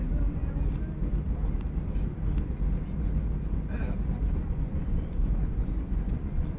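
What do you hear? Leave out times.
Steady low rumble inside the cabin of an Airbus A321-211 taxiing on the ground, its CFM56 engines at idle.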